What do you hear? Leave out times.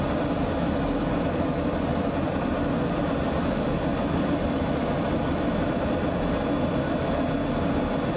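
Fighter jet in flight heard from inside the cockpit: engine and rushing air blend into one loud, even noise that barely changes.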